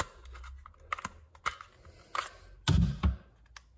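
Sharp plastic clicks and knocks from a cordless drill's housing being handled, about eight separate ones, with a heavier thump about three seconds in.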